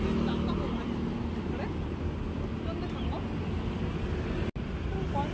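Road traffic on a busy city street: a steady rumble of passing cars and motorbikes, broken off for an instant about four and a half seconds in.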